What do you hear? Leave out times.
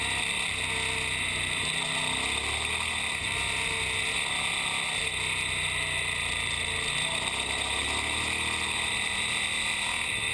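Off-road vehicle engine under way on a dirt trail, its pitch rising and falling again and again as it revs up and eases off, under a steady hiss of wind and tyre noise on the microphone.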